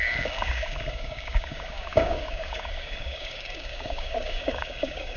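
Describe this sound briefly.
Bottlenose dolphins underwater: rapid trains of clicks and buzzing pulses.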